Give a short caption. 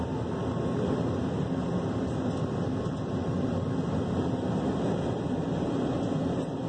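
Steady rumble and hum inside a Metro Red Line subway car running through the tunnel.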